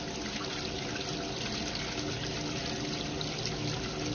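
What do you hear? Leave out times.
Water pouring steadily from the open end of a water tank's drain pipe and splashing onto concrete as the tank is drained. A faint steady hum runs underneath.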